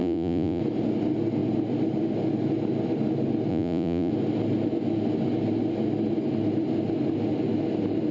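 Steady drone of jet engines and rushing air inside the cockpit of a T-38 chase plane in flight, with a constant low hum running through it.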